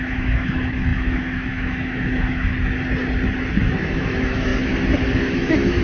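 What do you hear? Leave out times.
Steady low background hum under an even noisy room background.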